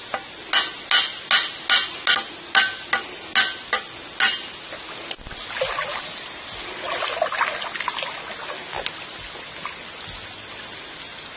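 About ten sharp wooden knocks, a little over two a second, as a wooden stake is pounded into the mud to hold a fish net. A few seconds later, water splashing and sloshing as someone wades.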